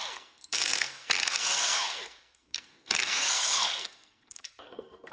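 Cordless drill-driver with a socket backing out the timing cover bolts on an engine. It runs in four short bursts, each ending in a falling whine as the motor winds down. A single sharp knock comes near the end.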